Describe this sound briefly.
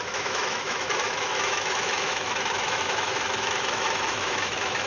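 Dhol-tasha ensemble drumming: many large barrel dhols and small tasha drums beaten together with sticks in a loud, dense, continuous rhythm.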